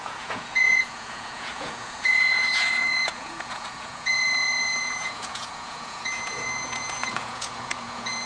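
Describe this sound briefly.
Hospital equipment alarm beeping a single high tone: a few short beeps.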